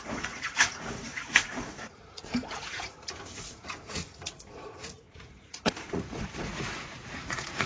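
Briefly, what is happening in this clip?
Work at a clay tandoor.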